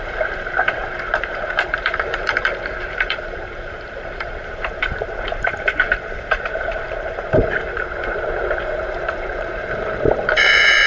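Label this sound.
underwater buzzer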